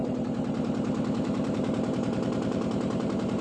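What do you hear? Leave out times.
A motor boat's engine running steadily with a rapid, even beat.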